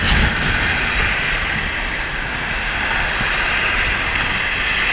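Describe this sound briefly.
Wind rushing over a helmet-mounted camera while riding a road bike on a street, with tyre noise and cars passing close alongside, swelling as they go by.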